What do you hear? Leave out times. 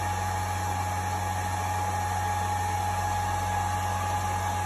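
Steady hum of an electric blower or fan: a low drone with a thin steady whine above it and an even rush of air, unchanging throughout.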